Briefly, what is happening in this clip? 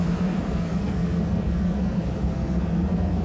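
Steady low diesel drone of a large motor yacht's engines as it reverses slowly stern-first into its berth.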